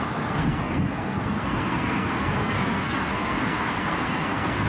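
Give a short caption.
Congested road traffic: car and truck engines running as vehicles creep along.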